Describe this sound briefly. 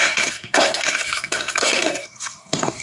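Wooden spatula knocking and scraping against a steel mixer-grinder jar and a glass bowl as crushed biscuit powder is emptied out and stirred: an irregular run of sharp taps and scrapes.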